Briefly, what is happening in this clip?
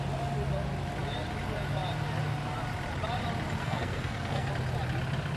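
Engines of military off-road vehicles, a UAZ van and a UAZ jeep, running steadily as they drive slowly past on a dirt track, with people talking indistinctly.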